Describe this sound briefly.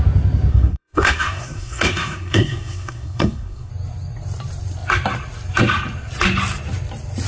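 Wood being chopped with a blade: about a dozen sharp strikes at an uneven pace.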